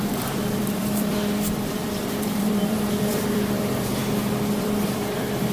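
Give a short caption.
Steady low hum of a refrigerated supermarket meat display case, with a few sharp clicks from plastic-wrapped trays of ground meat being handled.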